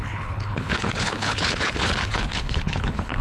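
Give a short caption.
Paper bag crinkling and rustling in the hand in repeated bursts as food is shaken out of it.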